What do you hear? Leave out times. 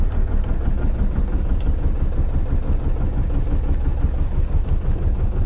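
Fishing boat's diesel engine running steadily at low revs.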